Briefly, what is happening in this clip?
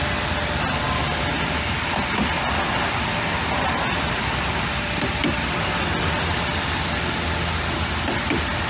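Eastman C125 textile CNC cutting table running under power: a steady mechanical hum with irregular sharp clicks and knocks.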